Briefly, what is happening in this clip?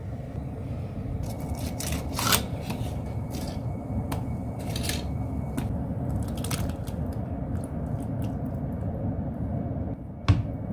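Cooking tomato soup in a pot on a gas stove: a few sharp clicks and knocks of utensils against the pot, soft squelches as canned chopped tomatoes go in, and a ladle stirring the soup. A steady low rush from the heated pot runs under it.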